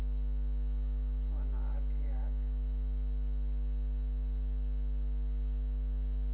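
Steady electrical mains hum, a low constant drone with a ladder of overtones, carried on the recording's audio line.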